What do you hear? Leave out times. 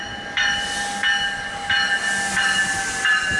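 NJ Transit double-deck Multilevel commuter train approaching and running past on the electrified line.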